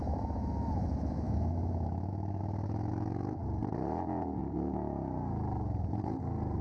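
Several cruiser motorcycles running in a slow procession, their engines a steady low rumble. Around the middle, several engines rev up and down.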